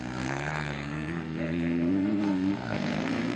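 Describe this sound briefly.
Several motocross bike engines running hard, their pitch rising and falling as the riders work the throttle through the corners.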